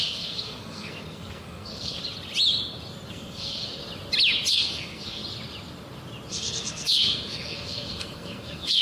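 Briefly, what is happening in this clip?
Eurasian blackbirds calling.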